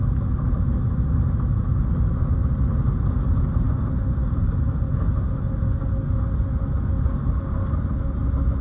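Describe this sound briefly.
1952 Morris Minor's engine running at a steady cruise of about 30 mph, heard from inside the car as a constant low drone.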